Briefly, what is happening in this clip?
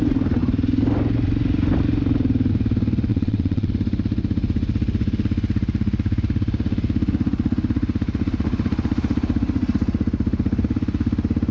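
Quad (ATV) engine running steadily with an even, fast firing beat.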